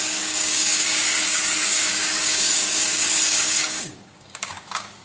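Weller WR3M hot-air rework station blowing a steady hiss of hot air with a low hum, reflowing solder on the pins of an SMD IC. The airflow cuts off about three and a half seconds in with a short falling tone, followed by two light clicks.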